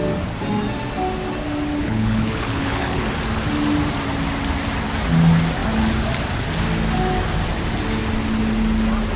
Ambient atmosphere, on a sunny afternoon in Auckland City.